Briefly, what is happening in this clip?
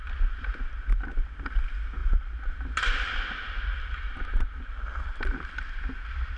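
Ice hockey skates carving and gliding on rink ice from the skater's own point of view, over a steady low rumble, with scattered sharp clacks of stick and puck.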